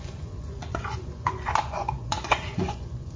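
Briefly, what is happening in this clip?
A utensil scraping and tapping against cookware in irregular strokes as ground roasted-coconut paste is added to cooked crab pieces in a pot.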